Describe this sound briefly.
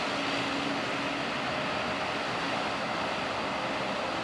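Twin turboprop engines of a De Havilland Canada Dash 8-400 taxiing at low power: a steady propeller drone with many layered tones and a whine on top.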